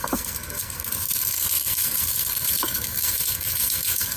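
Dry seasoning shaken from a shaker, its granules pattering lightly onto raw chicken wings in an aluminum pan. A few sharp clicks come in the first half-second and one more about three seconds in.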